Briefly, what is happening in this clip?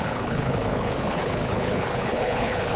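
Rescue helicopter's turbine engines and rotor running loudly with a steady high whine.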